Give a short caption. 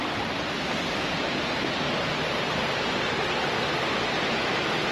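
Shoal Creek rushing steadily over shallow, rocky riffles.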